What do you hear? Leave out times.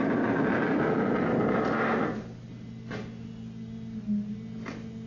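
Dense rumbling noise texture from a live experimental sound performance.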